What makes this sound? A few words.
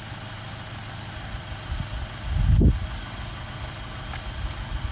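car loading ramp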